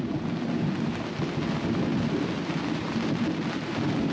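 Heavy thunderstorm rain pouring onto a sailboat's canvas and clear-plastic cockpit enclosure, a loud, dense, steady rush.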